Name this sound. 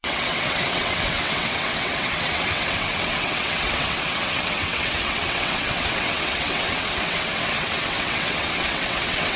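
waterfall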